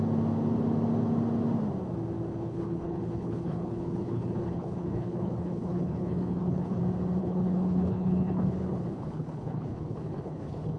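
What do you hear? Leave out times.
Truck engine and road noise heard from inside the cab while driving.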